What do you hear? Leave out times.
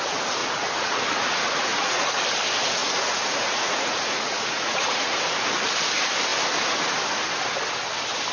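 Sea waves.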